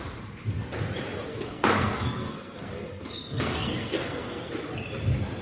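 Squash rally: the ball is struck by rackets and rebounds off the walls in a few sharp hits, roughly a second or two apart, with short squeaks of court shoes between them, in a large hall.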